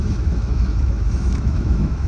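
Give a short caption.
Steady low rumble of a moving Amtrak passenger train, heard from inside the carriage, with a few faint clicks.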